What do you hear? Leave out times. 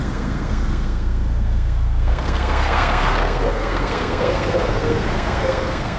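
An SUV driving on a wet road.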